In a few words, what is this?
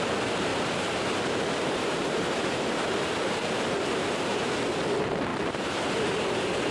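wind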